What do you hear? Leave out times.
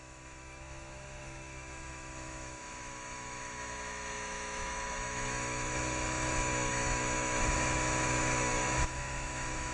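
Small RC airplane's motor and propeller heard from the onboard camera, a pitched whine with wind rush.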